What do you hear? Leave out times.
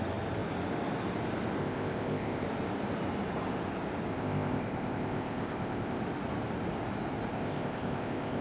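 Train running at a railway station: a steady rumble of wheels and machinery.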